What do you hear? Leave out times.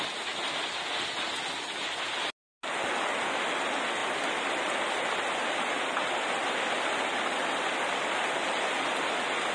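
Heavy rain pouring down in a steady, dense hiss.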